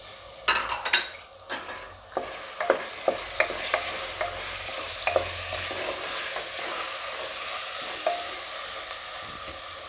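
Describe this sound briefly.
Spiced vegetables and green pigeon peas frying in a pressure cooker, a spatula scraping and stirring them through the pan.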